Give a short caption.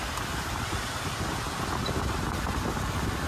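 A road vehicle running, with wind buffeting the microphone: a steady low rumble under dense crackling.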